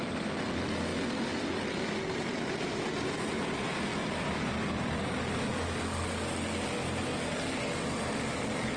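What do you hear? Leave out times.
Several quarter midget race cars' small single-cylinder engines running together in a steady drone.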